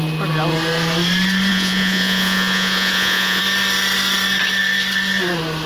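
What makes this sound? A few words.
construction machinery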